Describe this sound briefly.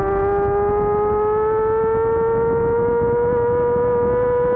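Racing sportbike engine running hard in fourth gear with wind rush.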